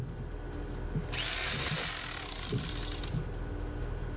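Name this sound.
rotary hammer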